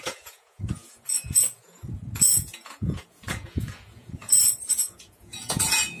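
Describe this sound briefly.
Irregular clinks and knocks of balance-bike parts and loose metal tools being handled, with several bright metallic clinks and a few dull low bumps of parts set down or tapped together.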